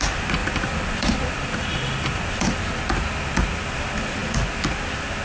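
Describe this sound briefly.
Computer mouse and keyboard clicks while code is being selected and edited: about eight sharp clicks at uneven spacing.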